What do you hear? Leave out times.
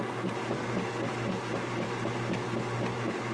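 KitchenAid direct-drive top-load washing machine agitating a wash load.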